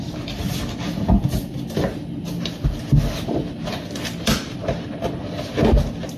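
Rustling and scattered knocks as books and papers are handled and rummaged through at a desk, the loudest knock about three seconds in.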